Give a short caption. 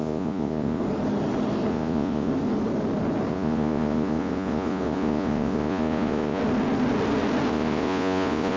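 A fixed-wing aircraft's engines running at take-off power as it departs.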